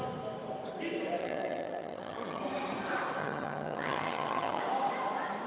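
Volleyball rally in a large echoing sports hall: a few sharp slaps of the ball being played, over continuous indistinct voices of players and spectators.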